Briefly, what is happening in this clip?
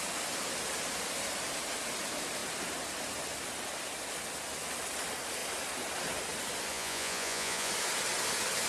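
Atlantic Ocean waves.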